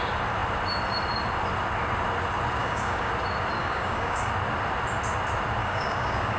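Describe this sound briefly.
Steady outdoor background hiss with a low rumble, and faint short high chirps of small birds scattered through it.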